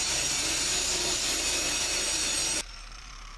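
Angle grinder grinding the steel of a tractor front-linkage headstock, dressing it back before it is tacked and welded. A steady, high grinding noise that stops abruptly about two and a half seconds in.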